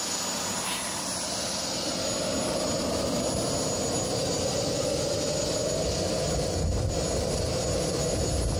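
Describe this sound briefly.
Homemade propane-fuelled gas turbine built around a large truck turbocharger, running steadily: a high turbine whine over a loud rushing hiss.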